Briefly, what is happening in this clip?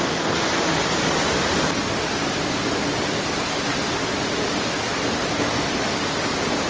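Waterfall pouring over rock into a pool.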